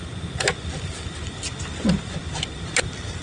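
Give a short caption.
Scattered sharp plastic clicks and taps as the hull hatch and small parts of a Chogokin Thousand Sunny model ship are handled and fitted, about five distinct clicks.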